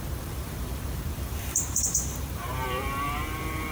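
A quick cluster of three or four very short, very high chirps about one and a half seconds in. A longer, wavering pitched call follows from about two and a half seconds in, over a faint low outdoor rumble.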